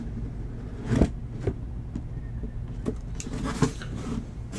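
Low steady hum of room tone with a few faint, brief knocks and rustles, like small handling noises at a table.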